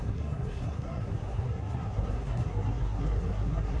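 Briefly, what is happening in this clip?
Semi truck's diesel engine running steadily as the truck drives, heard from inside the cab as a deep low drone.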